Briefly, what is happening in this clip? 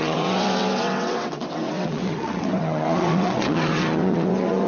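Subaru Impreza rally car's turbocharged flat-four engine at full throttle, its pitch climbing and dropping again and again through gear changes.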